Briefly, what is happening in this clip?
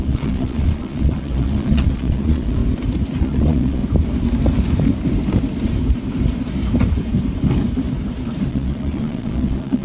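Dog sled running over packed snow behind a husky team: a steady low rumble from the runners, mixed with wind on the microphone, with a few light knocks.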